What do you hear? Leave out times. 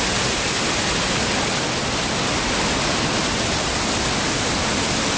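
Waterfall roaring close at hand: a loud, steady, unbroken rush of heavily falling water.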